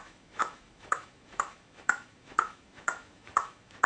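Clock ticking: a steady tick-tock of short, slightly ringing ticks at about two a second.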